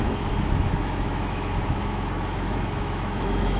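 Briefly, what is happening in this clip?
Log truck's diesel engine running steadily while its grapple loader unloads logs, the engine swelling slightly a couple of times, with a few short knocks.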